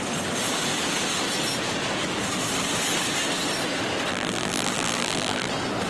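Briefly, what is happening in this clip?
Norfolk Southern double-stack intermodal train's loaded well cars rolling past: a loud, steady rumble of steel wheels on the rails with a rhythmic clickety-clack.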